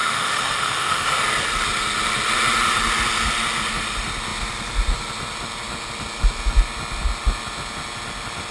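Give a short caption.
A Y6 coaxial hexacopter's six electric motors and propellers whirring.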